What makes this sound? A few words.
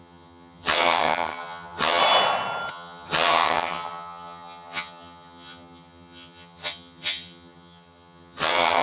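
pistol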